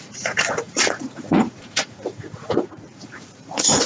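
Cardboard trading cards being handled: a few short rustles and taps with quiet between, the last as a card is laid down on the desk near the end.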